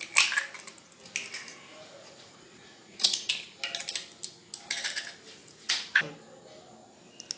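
Eggs being cracked against the rim of a ceramic bowl, one after another: sharp taps and cracks of the shells as they break and are pulled apart, several times over.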